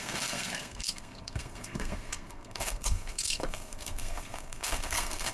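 Foil wrapper of a trading-card pack crinkling and tearing as it is opened by hand, in short irregular bursts.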